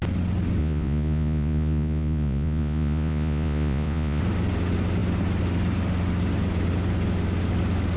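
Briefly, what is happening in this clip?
Robinson R22 helicopter in cruise, heard from inside the cabin.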